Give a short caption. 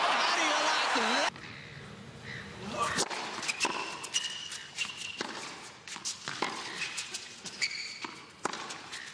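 Tennis ball struck by rackets in baseline rallies on a hard court: a long series of sharp pocks, with short high shoe squeaks in between.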